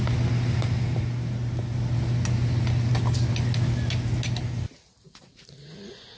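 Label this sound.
pigeon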